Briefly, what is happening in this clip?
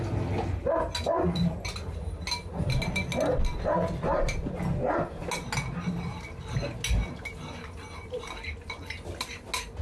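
A spoon clinking and scraping against a bowl and the multicooker's inner pot as sauce is scraped in.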